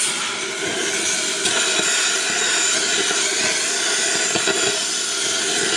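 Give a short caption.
Cutting torch hissing steadily as it cuts through the seized steel differential cross pin of a GM 12-bolt rear end, throwing sparks.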